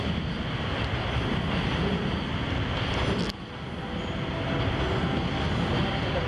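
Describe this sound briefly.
Loud, steady railway-station platform noise around a standing EF510 electric locomotive: an even rushing hum from the locomotive and station.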